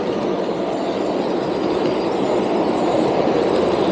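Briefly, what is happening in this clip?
Outdoor model train running along its track, heard from one of its own cars.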